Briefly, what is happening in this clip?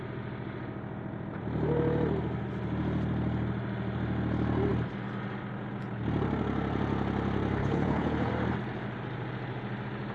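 John Deere 5050D tractor's three-cylinder diesel engine running under load in wet mud.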